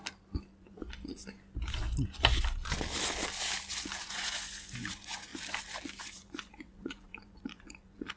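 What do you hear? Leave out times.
Close-miked biting and chewing of fresh fruit: a series of sharp, wet crunching bites.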